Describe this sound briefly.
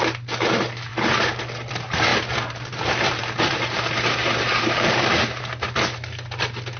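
Plastic packaging crinkling and rustling as it is handled, in irregular crackles.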